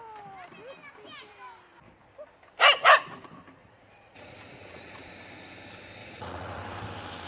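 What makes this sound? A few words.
dog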